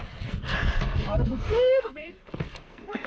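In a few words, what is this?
voice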